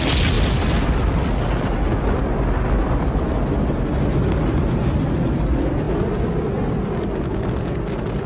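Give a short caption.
Rocket launch from an Apollo Saturn V liftoff.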